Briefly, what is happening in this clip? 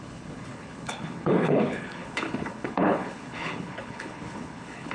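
Cast-iron frying pan and iron cookware knocking and clattering on a wooden work table: about nine separate knocks and short scrapes, irregularly spaced.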